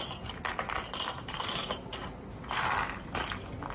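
Loose metal screws, L-brackets and cabinet hinges clinking and rattling against each other as a hand sorts through them on cardboard. It comes as a run of quick small clicks, with a short scraping rustle about three seconds in.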